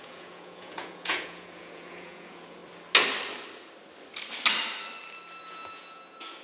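Otis Series 7 traction elevator at its landing. Two light clicks are followed by a loud knock about three seconds in. About four and a half seconds in comes a sharp clack, then a ringing tone that fades over about two and a half seconds, while the car's low hum stops.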